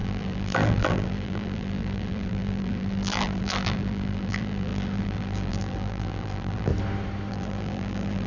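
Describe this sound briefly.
Metal knocks and clanks from an aluminium extension pole and ladder being handled.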